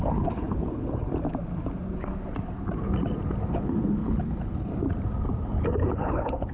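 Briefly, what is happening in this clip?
Muffled underwater gurgling of lake water with scattered knocks.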